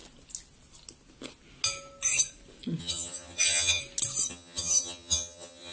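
Metal spoon and knife scraping and clinking against a plate as food is scooped up: a few light strokes in the first two seconds, then a busy run of short scrapes and clinks from about two seconds in.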